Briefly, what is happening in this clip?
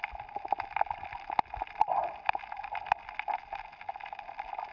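Muffled underwater sound recorded through a GoPro's waterproof housing.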